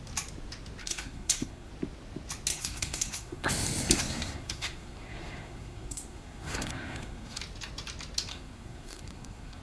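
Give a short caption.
Typing on a computer keyboard.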